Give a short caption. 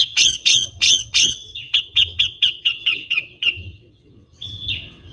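Grey-cheeked bulbul (cucak jenggot) calling: about five bursts of fast, evenly repeated sharp chattering notes, with short pauses between them.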